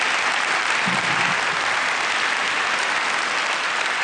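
Large audience applauding: dense, steady clapping.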